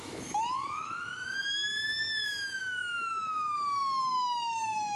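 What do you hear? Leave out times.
Fire truck sirens.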